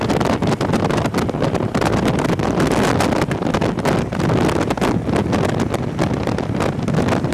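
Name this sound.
motorcycle wind noise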